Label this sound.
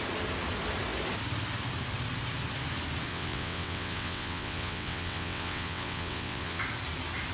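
ambient noise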